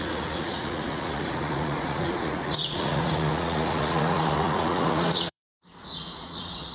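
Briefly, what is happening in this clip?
A chorus of small birds chirping and tweeting in many quick, short calls over a steady hiss and a low hum.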